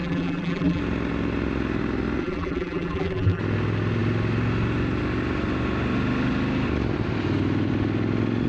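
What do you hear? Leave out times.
Triumph Scrambler 1200 XC's 1200 cc parallel-twin engine running under way in traffic.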